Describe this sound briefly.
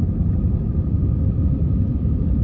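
Cabin noise of an Airbus A320-214 climbing after takeoff, heard from a window seat over the wing: the steady rumble of its CFM56 engines under climb power, mixed with the rush of air.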